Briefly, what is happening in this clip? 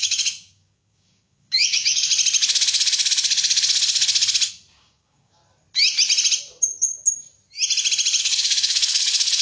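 Cucak kinoi (leafbird) singing loudly.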